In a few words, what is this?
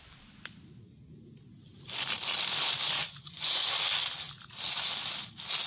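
leaf litter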